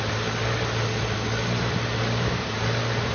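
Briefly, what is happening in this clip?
A motorboat's engine running steadily at constant speed, a low, even hum with no change in pitch.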